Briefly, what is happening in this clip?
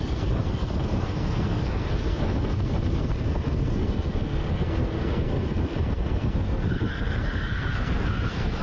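Rental kart's Honda GX390 single-cylinder engine running hard, heard onboard.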